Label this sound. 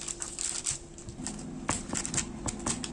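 parchment paper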